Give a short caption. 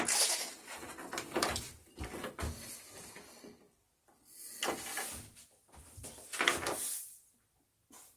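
Handling noises from someone working at a boat hull.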